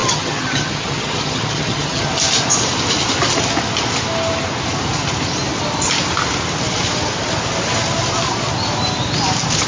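Outdoor background hiss with faint, short animal chirps and a few sharp clicks or rustles, the loudest about two and five and a half seconds in.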